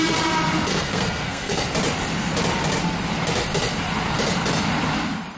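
Shinkansen bullet train passing: a steady rumble with irregular clacks of wheels over rail joints. It opens with a short horn-like tone and fades away near the end.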